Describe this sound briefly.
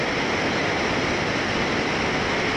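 Steady rushing of whitewater river rapids, an even hiss that doesn't change.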